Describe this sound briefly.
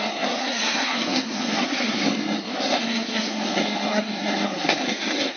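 Can-Am Renegade 1000 ATV's V-twin engine with a full HMF exhaust, revving in repeated rising and falling surges as the quad sits stuck in deep mud with its tires spinning and churning mud and water.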